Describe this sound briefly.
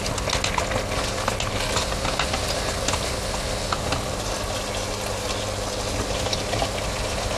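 Broth bubbling steadily at a boil in a saucepan on the stove.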